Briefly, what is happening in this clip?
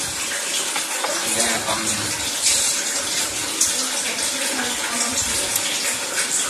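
Steady rushing hiss like running water.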